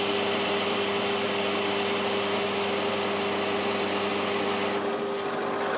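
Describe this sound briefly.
Parkside bench drill press running a Forstner bit, boring a hinge cup hole into a cabinet front. The motor starts abruptly with a steady hum.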